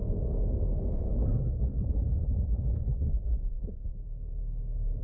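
Cabin noise of a 2018 Holden Commodore VXR slowing hard from about 110 km/h, with low road and tyre rumble as its 3.6-litre V6 drops toward low revs. Near the end the rumble gives way to a steadier engine hum.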